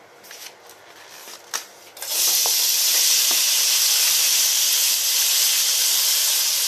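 Seasoned chicken tail pieces (bonjiri) hitting a hot oiled frying pan: after a few light knocks, a loud, steady sizzle starts suddenly about two seconds in as the meat goes into the pan.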